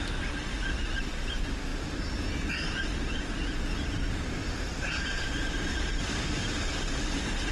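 Steady wind rumble on the microphone mixed with the wash of breaking surf, with a few brief high squeaks about two and a half and four and a half seconds in.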